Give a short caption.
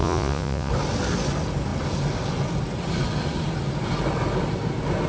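Automatic car wash heard from inside the car: rotating brushes and water spray washing over the windshield and windows, a steady rushing with a low machine hum.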